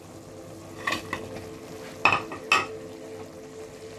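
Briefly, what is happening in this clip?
Food sizzling as it fries in hot sunflower oil in a cooking pot, stirred with a utensil that knocks sharply against the pot several times.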